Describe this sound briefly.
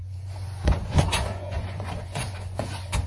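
Water dripping and splashing into a toilet bowl: scattered drops and plops.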